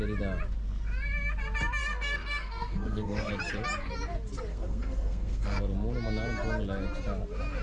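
Young children's high voices talking and calling out inside a moving train carriage, over the steady low rumble of the train running.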